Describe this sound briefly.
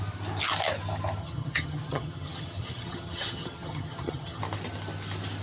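Cardboard box being handled and pressed by hand, giving a few crinkling crunches.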